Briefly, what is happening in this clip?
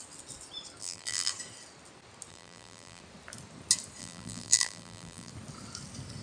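Sausages cooking in a black iron frying pan over a wood fire, with light sizzling and crackling and several sharp clicks.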